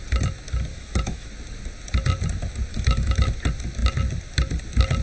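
Computer keyboard typing: an irregular run of key clicks, several a second, as a word is typed.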